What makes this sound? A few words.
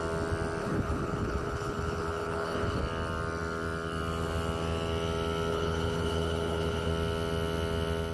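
air compressor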